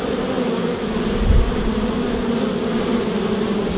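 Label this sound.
honey bees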